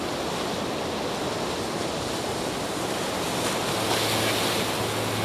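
A steady rushing noise like wind or surf, swelling slightly. A low steady hum comes in about three and a half seconds in.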